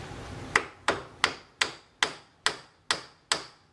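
Hammer tapping metal at an even pace, about two and a half sharp taps a second with a short ring after each, starting just under a second in: a new tapered roller wheel bearing being drifted down onto a Ford Festiva front hub spindle.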